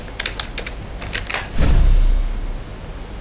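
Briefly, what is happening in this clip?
Computer keyboard being typed on in short runs of key taps.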